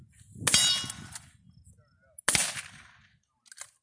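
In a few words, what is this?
rifle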